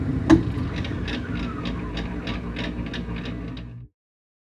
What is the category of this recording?
Sound effects > Other mechanisms, engines, machines